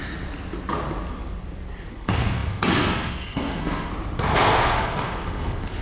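Basketball bouncing on a hardwood gym floor amid players' running footsteps, a string of irregular thuds echoing in the large hall, busier and louder from about two seconds in.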